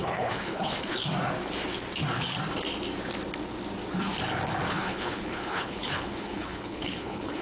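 A puppy and a larger dog tugging a toy between them, with short whimpers and yips in uneven bursts about every second.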